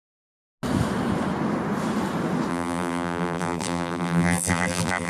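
Dead silence for the first second, then steady background noise of a large empty concrete hall with a faint low hum. In the second half come a few sharp crunches and clicks of boots on broken concrete and rubble, with faint voices.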